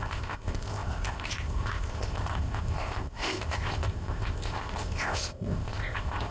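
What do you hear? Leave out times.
Close-miked biting, crunching and chewing of spicy fried chicken lollipops, with crackly mouth sounds and a low steady hum underneath.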